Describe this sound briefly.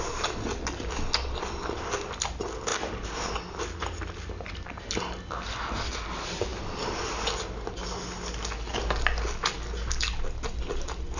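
A person chewing and biting mouthfuls of chicken biryani and fried chicken 65 pieces, with many small mouth clicks and crunches all through.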